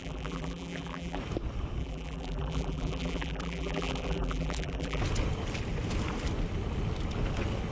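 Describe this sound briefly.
Mountain bike descending fast on a dirt trail: wind rushing over the microphone and a steady rumble of tyres on dirt, with scattered clicks and knocks from the bike over the rough ground.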